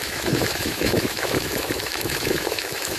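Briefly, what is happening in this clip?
Bicycle riding on a gravel path: tyres crunching over the gravel, with irregular small rattles and knocks from the bike.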